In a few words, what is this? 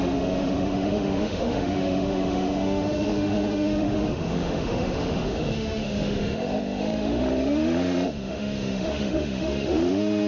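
motorcycle engine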